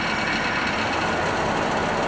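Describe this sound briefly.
Steady running noise of a HEMTT fuel servicing truck's engine during refueling.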